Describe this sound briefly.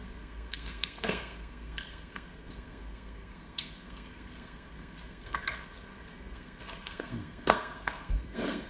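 Eating sounds: a spoon clicking and scraping in plastic food containers, with chewing and lip smacking as someone eats by hand.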